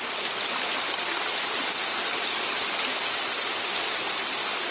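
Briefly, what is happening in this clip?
Steady rushing hiss of running water, unchanging throughout.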